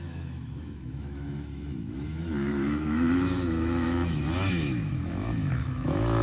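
Dirt bike engine revving up and down as the bike works through deep, muddy ruts, its pitch rising and falling repeatedly and getting louder near the end as it passes close.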